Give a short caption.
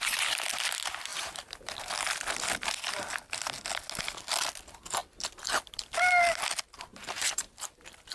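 Crunchy bites and chewing of a crisp breaded fried chicken cutlet (Taiwanese-style jipai), with the white paper bag around it crinkling in the hands.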